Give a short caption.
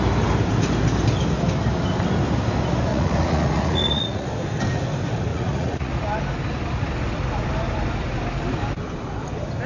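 Engines of trucks standing in stopped traffic idling, a steady low rumble, with people's voices talking in the background. The sound changes abruptly several times.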